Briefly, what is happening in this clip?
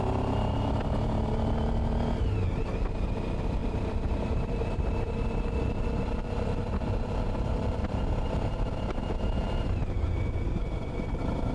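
Motorcycle engine on the road, pulling harder.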